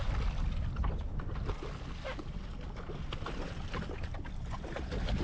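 Boat running underway: a steady low rumble with wind buffeting the microphone, and many short splashes and slaps of water.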